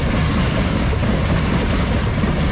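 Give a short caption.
Freight train wagons rolling steadily on the rails: a continuous loud noise of wheels on track that neither builds nor fades, with a few faint sharp clicks.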